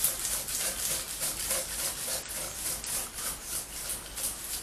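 Soft rhythmic scraping strokes, about four a second, as salt is worked into tap water to make a brine.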